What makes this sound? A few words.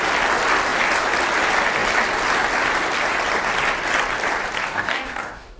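audience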